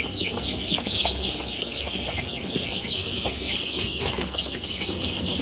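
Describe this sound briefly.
A large flock of five-day-old broiler chicks peeping continuously, many short, high, falling peeps overlapping into a constant chorus.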